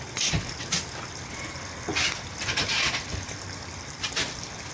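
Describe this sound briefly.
Small garden-pond waterfall trickling over stones, with a few short, sharp high clicks or chirps scattered through.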